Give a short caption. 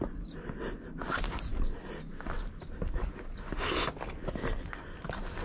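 Irregular footsteps on rocky ground, with brush scraping and rustling against clothing and gear. A few louder scuffs stand out among the steps.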